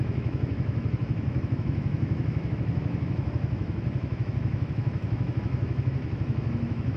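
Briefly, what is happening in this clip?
Motorcycle engine running steadily at an even speed, with no revving, under a constant rush of noise.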